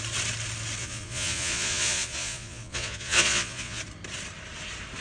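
Plastic packaging crinkling and rustling as it is handled, with a louder crinkle about three seconds in.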